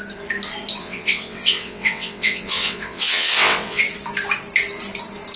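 Bathtub water lapping and dripping as a soft plastic swimbait is pulled through it on a fishing line, with scattered small ticks and one louder swishing splash about three seconds in. A faint steady hum runs underneath.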